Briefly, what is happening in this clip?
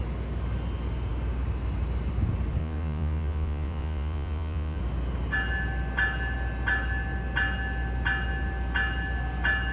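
Commuter train at a station: a diesel locomotive's low, steady rumble.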